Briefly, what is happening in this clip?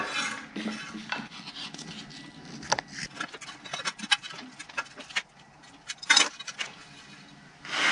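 Scattered light metallic clinks, knocks and rubbing as hands work the engine fan, fan clutch and serpentine belt on the front of a 12-valve Cummins.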